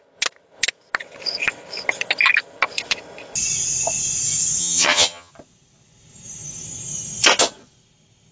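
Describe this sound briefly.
Pneumatic nail gun shooting nails into the wooden roof of a birdhouse: a long run of sharp, separate shots and knocks, irregularly spaced.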